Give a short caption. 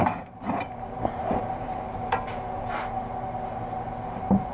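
Handling of a steel motorcycle exhaust header pipe while it is wrapped in exhaust wrap: scattered sharp knocks and clicks as the pipe shifts against the wooden workbench.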